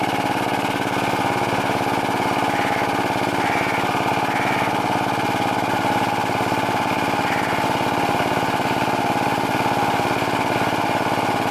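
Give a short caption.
Kamco power tiller's single-cylinder diesel engine running steadily under load while puddling a flooded rice field.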